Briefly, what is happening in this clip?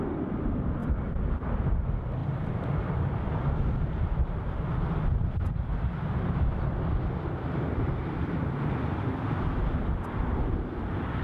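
Airbus A320-family twinjet's engines at takeoff power during its takeoff roll.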